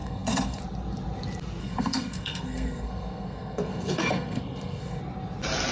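Light clinks of a slotted steel spoon in a stainless steel pot, then a glass lid with a steel rim set down on the pot with a sharp clink about four seconds in. Near the end a steady sizzling hiss of the curry cooking under the lid begins.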